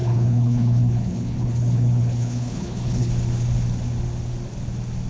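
1981 Casablanca Zephyr ceiling fan running as its blades pick up speed: a steady electric motor hum with a swish of air from the blades that grows stronger about halfway through.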